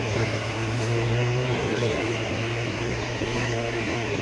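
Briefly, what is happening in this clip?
Small off-road jeep's engine running at low speed as it crawls up a grassy slope: a steady low hum with the pitch rising and falling as the throttle is worked.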